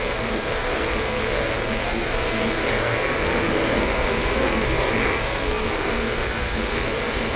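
Steady, even background hiss of room tone, with no distinct events.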